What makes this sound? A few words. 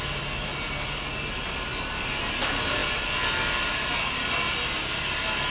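power tool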